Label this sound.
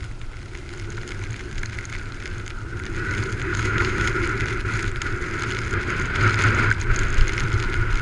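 skis on snow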